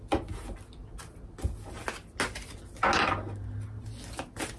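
Oracle cards being handled on a wooden table: scattered light clicks and card slides as a deck is gathered and picked up, with one louder card sound about three seconds in.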